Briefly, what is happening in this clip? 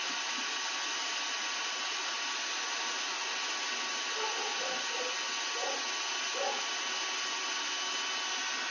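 Electric drill running at a steady speed, spinning the drive of a 1951 Chevrolet speedometer: an even motor whine with several fixed tones over a hiss, unchanging throughout.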